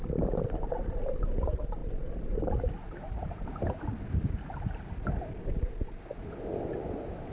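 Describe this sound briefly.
Muffled underwater water noise picked up with the camera under the surface.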